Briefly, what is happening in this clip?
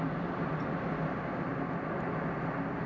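Steady cabin noise of an Airbus A320neo in cruise: an even rush of airflow with a low engine hum of several steady tones.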